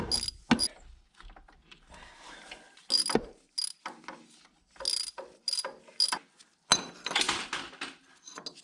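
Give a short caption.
Hand tools working on metal tractor parts.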